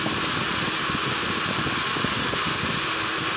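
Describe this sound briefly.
Hand-held hair dryer running, blowing air onto a fidget spinner on a tabletop.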